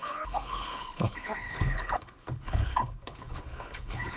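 A hen calling, with one drawn-out note starting about a second in and a few short clucks, over knocks, clicks and scraping as gloved hands rummage in a nest box for eggs.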